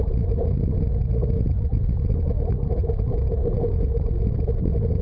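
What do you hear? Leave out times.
Steady, muffled water churning heard through a camera held underwater beside a paddle boat: a continuous low rumble with a steady hum over it.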